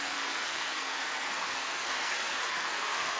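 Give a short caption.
Steady rushing noise, even and without clear beats or tones, from a train rolling along in the rain.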